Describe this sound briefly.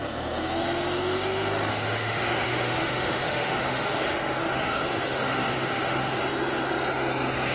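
Diesel tractor engine running steadily under load.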